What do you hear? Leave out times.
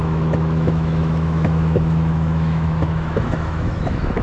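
Sector 9 skateboard wheels rolling over a concrete sidewalk, a steady low hum broken by many sharp clicks as the wheels cross the pavement seams. Cars pass on the road alongside.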